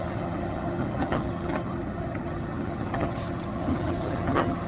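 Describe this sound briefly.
Tata Hitachi 220 excavator's diesel engine running steadily under load as the bucket digs into the hillside, with a held humming tone and a few short knocks of rock and stone.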